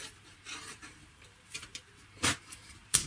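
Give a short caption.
Small metal parts of an old hinge clinking and knocking while being wiped in a cloth rag, with cloth rubbing between the clicks.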